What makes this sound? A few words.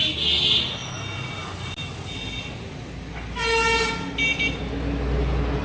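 motorcycle horn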